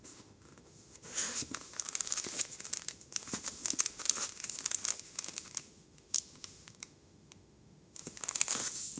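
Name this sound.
plastic bag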